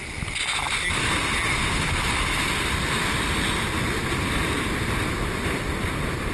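Surf breaking and wind across an action camera's microphone, a steady, even rushing hiss. It is preceded by a brief clatter about half a second in.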